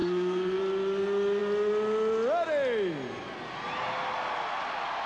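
A ring announcer's voice over the arena PA holds one long drawn-out word, its pitch creeping upward, then lifts and falls away about three seconds in. The arena crowd's cheering swells up after it.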